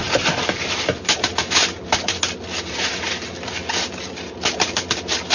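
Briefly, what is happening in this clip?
Small raw crabs clattering against one another and against a plastic colander as it is shaken and the crabs are patted dry with a paper towel: rapid, irregular clicking in clusters.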